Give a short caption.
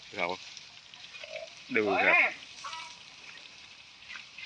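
Water spraying from a garden hose in a steady hiss, pattering onto wet mud and an elephant calf's back.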